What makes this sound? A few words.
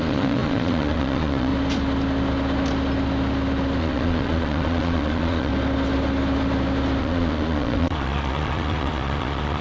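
fire truck engine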